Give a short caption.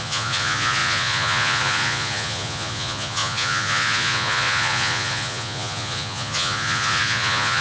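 Tyco HO-scale slot cars lapping the track: the whir and rattle of their small electric motors and gears on the plastic track.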